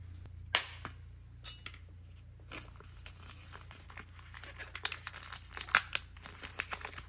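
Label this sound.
plastic wrap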